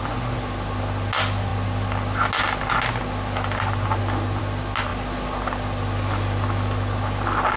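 Rough opal stones clicking as they are picked up, set down and knocked against one another on a wet mat: a handful of sharp, scattered clicks with a small cluster near the end, over a low steady hum.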